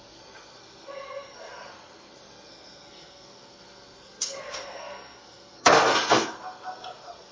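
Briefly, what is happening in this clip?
Handling noises from hand tools and small metal parts while wiring a 250-volt plug.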